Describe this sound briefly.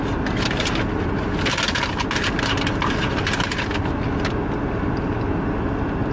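Steady low rumble of a car's cabin.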